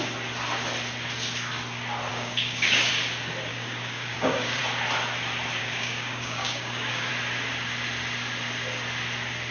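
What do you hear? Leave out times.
Shower water spraying in a steady hiss onto a person and the tiled floor.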